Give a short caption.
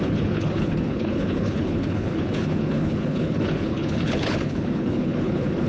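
Steady road and engine noise of a vehicle cruising along a highway, heard from inside the cabin.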